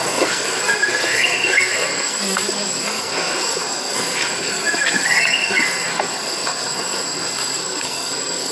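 Forest insects droning steadily at several high pitches, with two short stepped rising animal calls, about one and five seconds in, and light scattered clicks and taps.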